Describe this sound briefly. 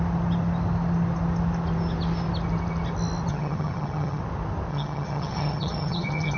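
Small birds chirping in short, scattered high calls over a steady low hum and a constant outdoor background rush.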